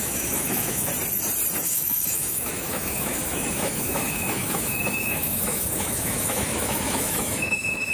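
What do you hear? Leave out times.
Freight train's boxcars rolling past at close range, a steady rumble of wheels on rail.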